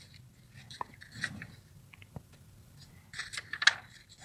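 Glossy catalog paper rustling faintly under a hand, with soft crinkles and ticks and a slightly louder page turn about three and a half seconds in.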